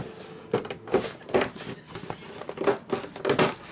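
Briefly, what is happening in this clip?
Plastic parts of an HP Pavilion 23 all-in-one PC clicking and rattling as the case is handled and a part is fitted back on, in three clusters of sharp clicks and knocks.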